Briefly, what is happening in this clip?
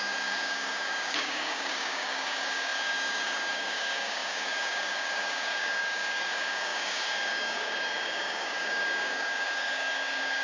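WELDY foiler ET automatic hot-air welder running while it welds a banner overlap seam: its hot-air blower hisses steadily with an even high whine.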